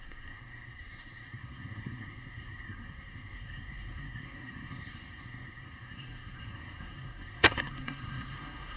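Steady low rumble, with a single sharp double click about seven and a half seconds in.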